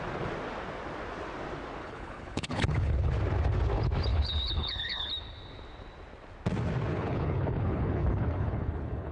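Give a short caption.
A 125 mm Vulcan firework display shell with a self-made whistle tail, fired from its mortar.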